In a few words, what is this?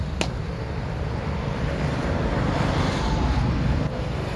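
traffic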